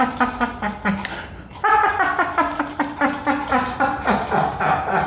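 A man laughing in two long runs of quick, evenly spaced 'ha-ha' pulses, each run sinking in pitch toward its end; the second run starts about one and a half seconds in.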